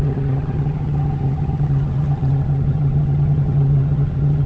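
Twin-turbo Saleen Mustang's V8 running at a steady speed, heard from inside the car as an even, unchanging drone.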